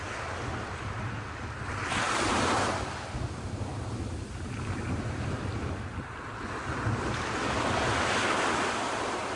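Low surf breaking and washing up a flat sandy beach, the wash swelling louder twice, about two seconds in and again near the end, with wind rumbling on the microphone throughout.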